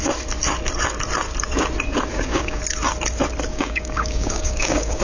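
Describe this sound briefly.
Frozen matcha ice being bitten and chewed close to the microphone: a dense, irregular crunching and crackling of ice that goes on without a break.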